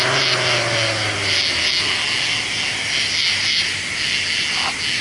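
Crickets chirping in steady, evenly repeated pulses, over the drone of a VR6-engined 1990 VW Jetta Mk2 with a Flowmaster exhaust driving away, which fades out about one and a half seconds in.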